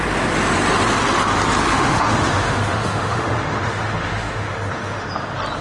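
A motor vehicle driving past, its engine and tyre noise swelling to a peak about two seconds in and then fading away.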